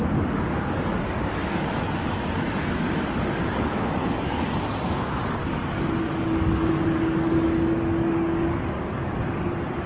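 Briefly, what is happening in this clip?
Jet airliner taxiing: the Rolls-Royce Trent 1000 engines of an ANA Boeing 787-9 give a steady rushing noise.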